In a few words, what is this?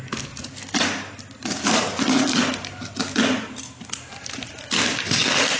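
plastic packaging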